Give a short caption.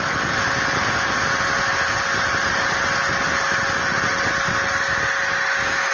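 A router serving as the spindle of a home-built CNC machine, running steadily at speed with a constant whine while it mills foam.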